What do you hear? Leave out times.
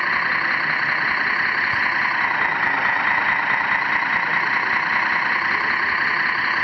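Radio-controlled model truck's engine sound running steadily at an idle-like pace, thin and high with little bass.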